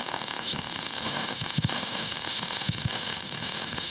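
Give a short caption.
MIG welding arc on thin sheet steel, with the welder on its lowest heat setting and .023 wire: a few sputtering pops as the arc strikes.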